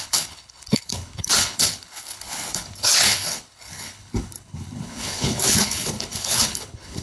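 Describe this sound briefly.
Brown packing tape being pulled off its roll and stuck onto cardboard boxes, in a series of short rips with quieter rustling in between.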